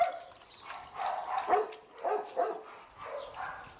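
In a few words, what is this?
dog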